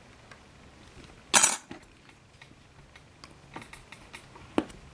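Craft knife cutting a small laser-cut model door along a steel ruler on a cutting mat: one loud, short scrape about one and a half seconds in, then light clicks and taps of the blade and ruler, with a sharper tick near the end.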